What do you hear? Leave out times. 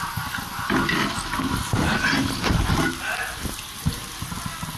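Hot oil sizzling as batter-coated masala peanuts are scooped out with a perforated steel skimmer, with scattered sharp clinks and scrapes of the skimmer against the pan.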